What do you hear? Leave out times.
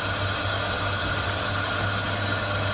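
Hand work at a vise with faint clinks of metal.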